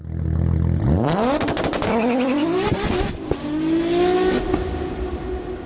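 A car engine accelerating hard through the gears. Its note climbs, then drops back at each upshift about one, two and three seconds in, with a quick series of sharp cracks between the first two shifts. It then eases into a steadier, fading tone.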